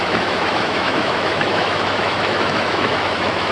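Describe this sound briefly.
Small creek running over rocks in a shallow riffle: a steady, even rush of water.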